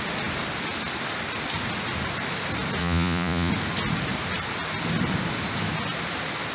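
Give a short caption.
Steady rain pouring down on trees and foliage, an even hiss of falling water throughout.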